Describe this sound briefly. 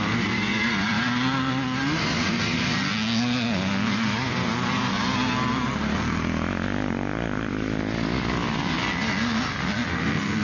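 Vintage two-stroke motocross motorcycles racing through a corner one after another, their engines revving up and down in a continual run of rising and falling engine notes as each bike accelerates away.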